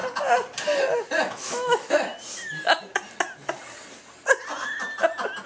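Voices with chuckling, broken by a couple of sharp clicks or knocks, one about three seconds in and a louder one a second and a half later.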